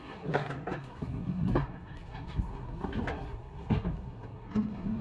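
Scattered clicks and knocks, about seven over a few seconds, as people and a wheeled suitcase get into a hotel passenger lift, over a steady low hum.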